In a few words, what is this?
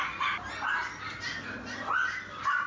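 dog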